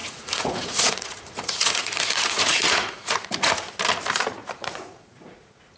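Paper rustling and crinkling as a folded letter is handled and opened out, in quick, short rustles that stop about five seconds in.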